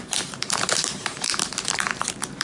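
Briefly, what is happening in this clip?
Metallic foil snack wrapper crinkling in a quick, irregular run of sharp crackles as a wrapped lemon pie is handled and torn open.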